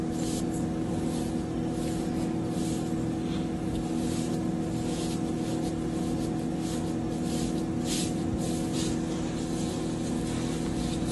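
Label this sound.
paintbrush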